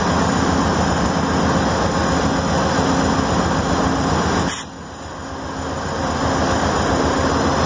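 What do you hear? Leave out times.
Double-stack intermodal freight train rolling past.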